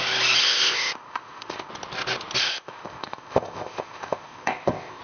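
Cordless drill running for about a second as it drills into a wooden arm. It then stops, followed by scattered knocks and clicks of the drill being set down and the wooden pieces handled.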